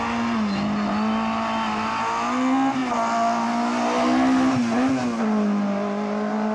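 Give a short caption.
Small racing hatchbacks' engines revving hard and dropping back over and over as they accelerate and brake through a cone slalom, one car after another.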